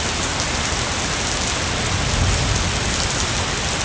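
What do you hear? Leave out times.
Rain falling steadily.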